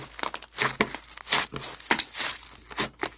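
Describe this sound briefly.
Soft white stretchy slime being kneaded, pressed and pulled by hand.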